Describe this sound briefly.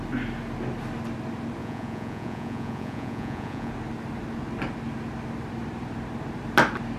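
An aluminium pressure-cooker pot handled on a gas hob: a few metal clanks and knocks.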